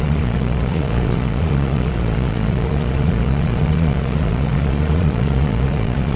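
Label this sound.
machine hum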